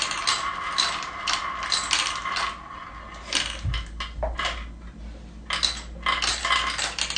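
Marbles clicking and clattering down a plastic Migoga Marble Run Maxi, many quick irregular clicks, with a faint steady ringing tone that fades out about two and a half seconds in.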